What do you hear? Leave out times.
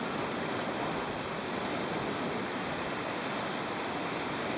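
Steady, unbroken rush of sea water, swell washing and breaking along the base of rock cliffs.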